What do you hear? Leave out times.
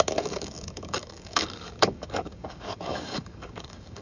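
Scissors cutting through a printed paper sheet: a string of faint, irregular snips and paper rustles.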